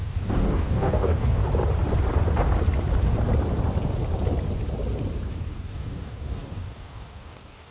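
Rolling thunder over steady rain: a deep rumble builds about half a second in, stays loud for a few seconds, then fades away near the end.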